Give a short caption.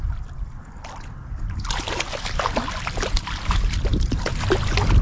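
Strong wind rumbling and buffeting on the microphone.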